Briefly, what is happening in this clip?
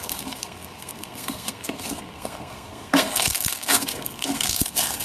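Clear foam slime packed with foam beads, squeezed, poked and kneaded by hand.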